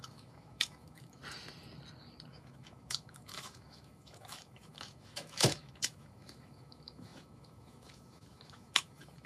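Close-up chewing and biting of a slice of pizza, with soft wet mouth sounds and small clicks. A single sharp knock about five and a half seconds in is the loudest sound.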